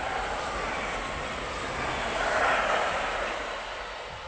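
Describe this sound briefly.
Freight train of semi-trailers carried on rail wagons passing at speed.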